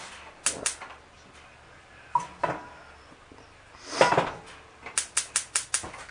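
Kitchen clatter of pans, dishes and utensils being handled: scattered knocks and clinks, a longer louder clatter about three and a half seconds in, then a quick run of five sharp taps, about five a second.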